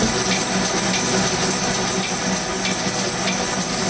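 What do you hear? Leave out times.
Machine tool cutting steel: a steady hiss with faint, evenly spaced ticks.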